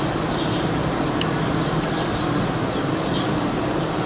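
Birds chirping outside with short repeated call phrases over steady background noise.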